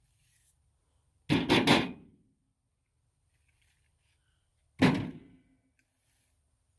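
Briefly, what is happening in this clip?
Cut firewood logs tossed one at a time into a small steel dump trailer.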